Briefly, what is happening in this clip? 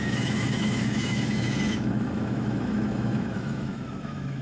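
Bandsaw running and cutting through the protruding end of an axe handle and its hard maple wedge.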